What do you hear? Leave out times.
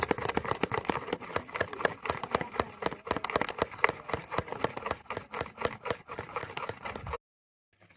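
Steel spoon rapidly beating a thin mixture of instant coffee, sugar and hot water in a bowl by hand for dalgona coffee, a fast run of wet clicks and scrapes against the bowl.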